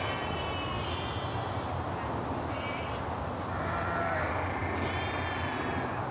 A field of sheep, Medmenham, UK - shearing day
I was invited by a friend at the Berkshire Guild of Weavers, Spinners and Dyers to help out on shearing day. This flock is a conservation grazing flock featuring Shetlands, Jacobs, Black Welsh Mountains, Herdwicks... possibly some other ones? I was very late and when I arrived the shearers had done most of the sheep already, I hung my microphones in a tree to record the last few, and you can hear the clippers; the sheep all going crazy because the lambs and ewes don't recognise each other so easily after the ewes have been sheared; the nearby road; wind in the trees; insects and then the shearers packing up their stuff and driving home. You can also hear us sorting the fleeces, bagging up any that handspinners might like and chucking all the worse ones into a sack for the Wool Marketing Board to collect. Our voices echo in a really strange way because it's such a long, open field.